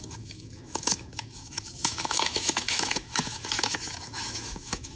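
A folded slip of paper being unfolded by hand, crinkling and rustling in short irregular crackles.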